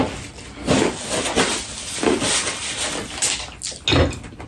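Close-up eating sounds of crispy fried chicken being bitten and chewed: scattered soft crunches and mouth smacks, with a sharper click about four seconds in.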